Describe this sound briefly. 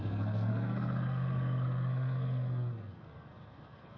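Engine of a 1941 Ford Sedan Delivery street rod pulling away, its pitch climbing slightly as it accelerates.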